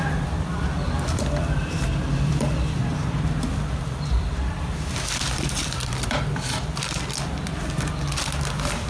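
Handling noise: clear plastic wrapping crinkling, with small clicks as rubber gas tubes and a hand torch are moved about. The rustling comes in a burst of sharp crackles about halfway through, over a low steady hum.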